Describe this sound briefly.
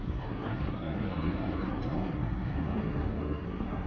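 Boeing 777's twin jet engines climbing out after takeoff.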